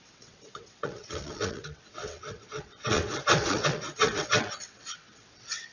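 Hand backsaw cutting into a wooden board: a run of short rasping strokes that starts about a second in, is loudest in the middle and stops about five seconds in.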